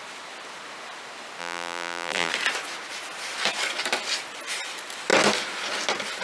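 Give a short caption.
Scattered clicks and knocks of metal knitting needles and a plastic yarn needle being handled, with short rustles as the yarn tail is drawn through the last stitches of a knitted mitten.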